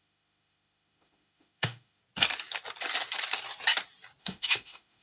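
Foil wrapper of a baseball card pack being torn open and crinkled by hand: one sharp tick about two seconds in, then about two seconds of dense crackling, and a few scattered crinkles near the end.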